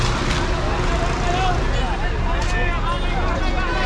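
Busy city street traffic: a steady rumble of car and motor engines, with people talking nearby over it.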